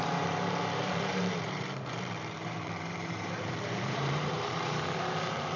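Engines of several full-size demolition derby pickup trucks running and revving, rising and falling in pitch.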